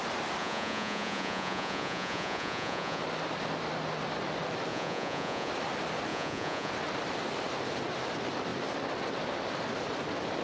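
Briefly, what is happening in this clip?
Wind rushing over the camera's microphone on a moving motorcycle. Beneath it the engine is faintly heard, its pitch rising and falling a little through the bends.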